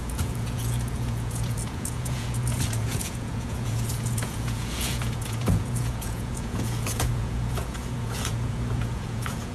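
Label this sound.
room tone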